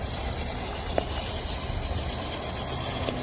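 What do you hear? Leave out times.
1/10-scale RC rock crawler on an Injora full-metal chassis with a forward-mounted gearbox, crawling slowly over rock and gravel: a low, steady hum from its electric motor and gears, with its tyres scrabbling on grit.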